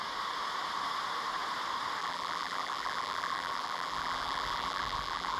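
Laurel Falls waterfall rushing in a steady, unbroken roar of falling water.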